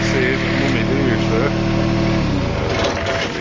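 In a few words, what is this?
engine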